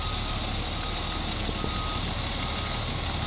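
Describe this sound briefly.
Fire engine backing up.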